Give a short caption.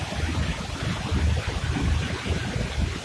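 Steady roar of Noccalula Falls, a tall waterfall plunging over a rock ledge, heard from behind the falling water.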